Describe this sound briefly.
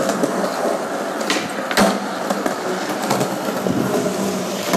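Skateboard wheels rolling on concrete, with repeated sharp clacks of the board popping and landing tricks.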